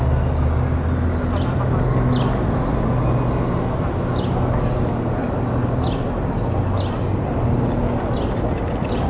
Berlin: Vermessungspunkt Friedel- / Pflügerstraße - Klangvermessung Kreuzkölln ::: 26.05.2011 ::: 19:11
Berlin, Germany, May 2011